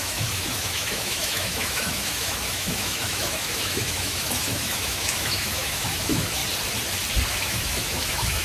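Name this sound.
rain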